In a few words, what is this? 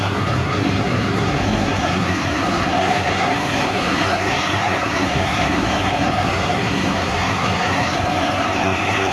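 thresher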